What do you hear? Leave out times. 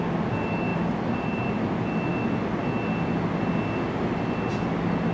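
NJ Transit bi-level commuter train standing at the platform: a steady loud rush and hum from its equipment, with a high beep repeating at an even rate.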